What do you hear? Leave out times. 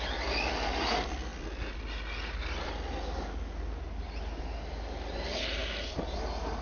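Radio-controlled off-road cars driving on a dirt track.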